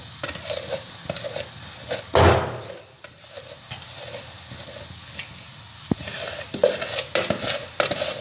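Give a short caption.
A spoon scraping and clicking against a container and pan as thick condensed milk is spooned out over grated coconut.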